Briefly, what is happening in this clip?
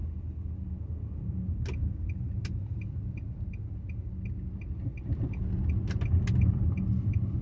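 Car driving, heard from inside the cabin.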